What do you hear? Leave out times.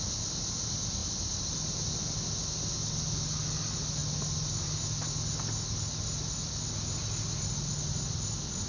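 Steady outdoor insect chorus, an even high-pitched drone that does not change, over a low steady hum.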